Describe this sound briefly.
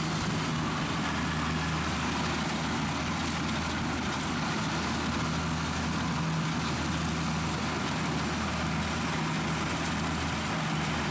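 Kubota DC70 rice combine harvester running steadily as it harvests. Its diesel engine gives a low, steady hum that swells and eases slightly, with an even hiss of machinery above it.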